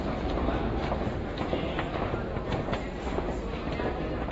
Kottbusser Tor - Subway
weekend, kottbusser tor U1/U8 subway station, arrival at 1st floor platform, stairway malfunction, move downwards to subway level, no train departure within 20min, leaving station by elevator.
Berlin, Germany, 12 December